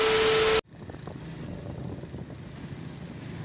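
A loud burst of TV-static noise with a steady tone running through it, a glitch transition effect, that cuts off suddenly about half a second in. Steady road-traffic noise follows.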